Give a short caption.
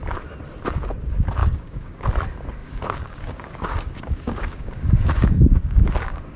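Footsteps on a gravel trail at a steady walking pace, a short crunch with each step. A few louder low rumbles break in.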